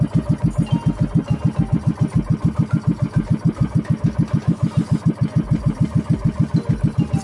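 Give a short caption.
Outrigger boat (bangka) engine running at a steady cruising speed, with a loud, even train of rapid exhaust beats.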